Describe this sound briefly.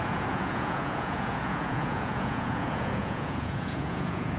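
Busy multi-lane road traffic passing close by: trucks, a city bus, cars and motorcycles, a steady mix of engine and tyre noise.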